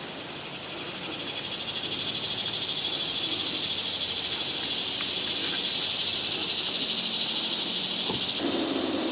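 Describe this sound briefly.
Insects buzzing steadily.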